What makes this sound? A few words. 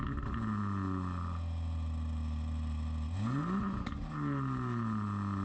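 car engine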